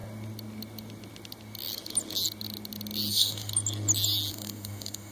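A kid's fishing rod reel being cranked, a fine rapid clicking that comes in spells and is loudest around the middle, as a small bass snagged in weeds is reeled in. A steady low hum runs underneath.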